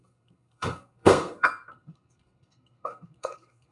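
A few short clunks and knocks from a microwave door and a small bowl of melting chocolate wafers being taken out, the loudest about a second in, then two lighter knocks near the end.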